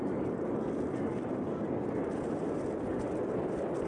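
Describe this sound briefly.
Loud, steady rush of wind on a bike-mounted camera's microphone as a Giant Trance mountain bike rides along leaf-covered dirt singletrack. Under it come tyre noise and a constant clatter of small knocks as the bike runs over bumps.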